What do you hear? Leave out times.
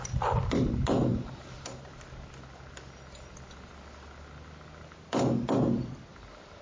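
Metal hardware clinking and rustling as a 12 mm Triplex sleeve bolt and hanger are handled and set in a drilled hole in concrete.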